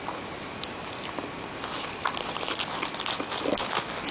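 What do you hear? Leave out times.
Close-up eating sounds: chewing with small wet mouth clicks and the crinkling of a paper food wrapper, in scattered soft clicks and rustles.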